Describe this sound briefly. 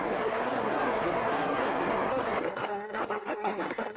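FM radio receiver tuned to the International Space Station's amateur downlink giving loud, steady static hiss while no voice is being transmitted.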